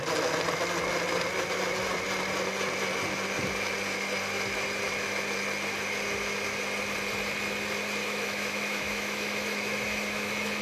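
Countertop electric blender switched on and running steadily at constant speed, pureeing chopped fresh tomatoes with a little water.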